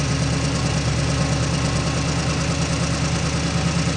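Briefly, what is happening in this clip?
Tractor diesel engine idling steadily, a low even chug.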